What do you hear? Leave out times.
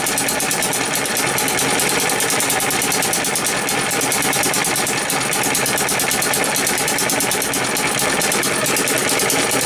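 Eachine ET1 (M90) model hit-and-miss gas engine running steadily with a fast, even run of strokes while it belt-drives a 12 volt DC motor used as a generator to light an LED bulb.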